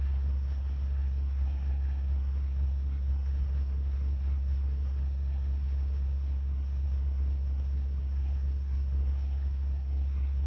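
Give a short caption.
A steady low rumble, unchanging in level throughout. Over it.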